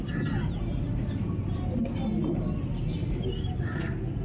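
A few short, faint bird chirps over a low, steady background noise.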